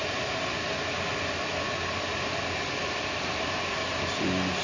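Steady whirring hiss of a running motor with a faint hum in it, and a brief high-pitched tone right at the end.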